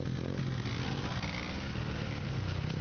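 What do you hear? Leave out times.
Racing ATV (quad) engines revving hard, their pitch rising and falling over and over with the throttle.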